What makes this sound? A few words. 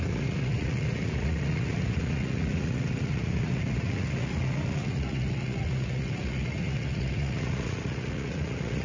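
vehicle engine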